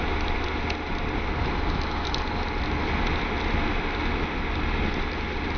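Triumph Tiger 1200 three-cylinder engine running at a steady cruise on a wet road, heard from a helmet camera. Its low drone sits under a steady rush of wind and tyre hiss on the wet tarmac, with a few faint clicks.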